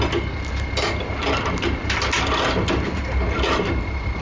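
Ratchet chain binder being worked by hand to tension a transport chain, its pawl clicking in a run of uneven strokes.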